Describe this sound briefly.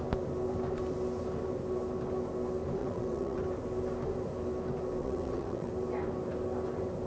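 Motorised treadmill running steadily under a walking stress-test patient, its motor and belt giving a steady hum with several fixed tones. A few brief knocks stand out.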